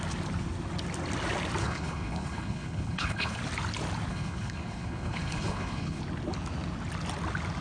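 Lakeshore ambience: a steady low rumble of wind on the microphone over gentle lake water lapping at a pebbly shore, with a single sharp click about three seconds in.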